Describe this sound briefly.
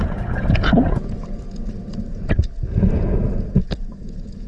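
Underwater sound recorded on a reef dive: a muffled, steady wash of moving water with many scattered sharp clicks and crackles, a few louder clicks standing out now and then.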